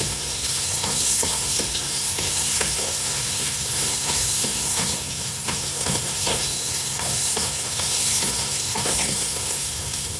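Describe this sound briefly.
Chopped garlic, onion and ginger sizzling in hot oil in a metal pot, stirred with a metal spoon that scrapes along the pot bottom again and again.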